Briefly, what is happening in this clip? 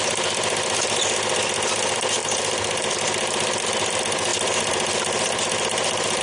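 Film projector running: a steady, rapid mechanical clatter with a hiss.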